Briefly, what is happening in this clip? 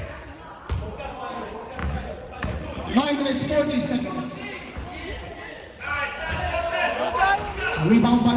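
A basketball being dribbled and bouncing on a hardwood gym floor during play, with voices calling out and echoing around a large hall.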